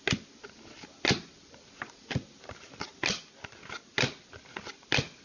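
Cardboard basketball trading cards being flipped through by hand, each card slid off the front of the stack and onto the back with a crisp swish-snap. Seven of them, at a steady pace of about one a second.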